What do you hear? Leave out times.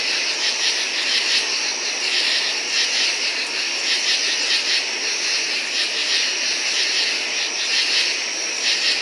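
Night chorus of crickets and katydids: many insects calling together in a steady, high-pitched mass of rapid pulsed chirps and trills.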